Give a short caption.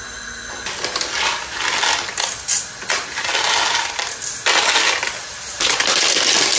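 Uncooked baldo rice poured from a plastic bag into a stainless steel mesh strainer.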